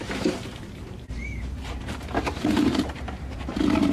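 Cardboard firework boxes being handled: a few sharp knocks and scrapes, the longest and loudest near the end, with a short squeak about one and a half seconds in.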